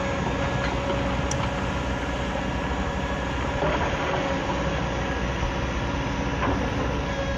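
Heavy machinery at work: a Kobelco crawler excavator's diesel engine running steadily under load as it digs into a rocky hillside, with a few sharp knocks of rock and steel.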